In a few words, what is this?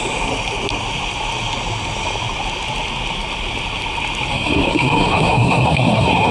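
diver's bubbles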